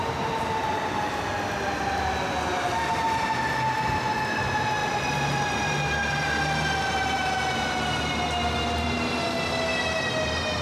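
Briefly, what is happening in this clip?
Electric multiple-unit train (Moscow Central Circle ES2G Lastochka) running on the rails with a loud rumble and a steady high squeal.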